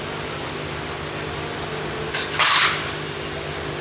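Steady fan hum with a low even tone, broken about two and a half seconds in by a short, loud handling noise.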